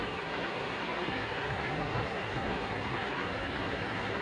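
Car engine idling steadily, heard close up in the open engine bay, with the drive belt and alternator turning.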